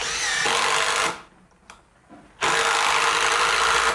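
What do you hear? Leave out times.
Ryobi Kyocera BID10XR brushless cordless impact driver driving a screw into hard wood in bursts. A short run starts with a rising pitch as it spins up.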